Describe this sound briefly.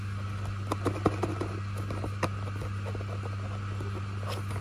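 A small cardboard blind box being handled and turned over in the hands, giving light taps and scrapes.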